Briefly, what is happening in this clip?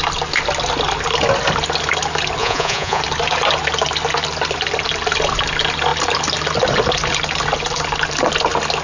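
Water running steadily, trickling and splashing without a break, with scattered small clicks and knocks over it.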